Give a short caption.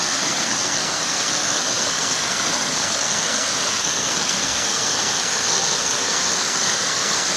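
Small waterfall pouring over rock, heard close up: a loud, steady rush of falling water.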